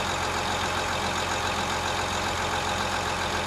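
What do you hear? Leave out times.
Blue Bird TC2000 school bus's rear-mounted Cummins 8.3 inline-six diesel idling steadily after a cold start.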